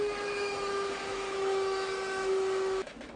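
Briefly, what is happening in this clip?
Table-mounted router motor spinning up.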